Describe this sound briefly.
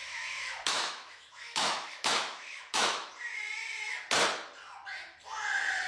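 About half a dozen loud, sharp bangs at uneven intervals, with a voice screaming between them.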